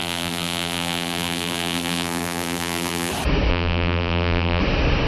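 Waterfall cascades rushing over rock ledges, a steady wash of white water. About two-thirds of the way through it turns louder and deeper.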